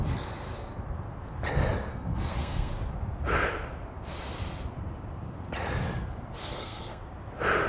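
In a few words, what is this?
breathing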